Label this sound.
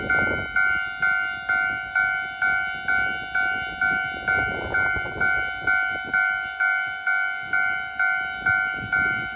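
crossing bell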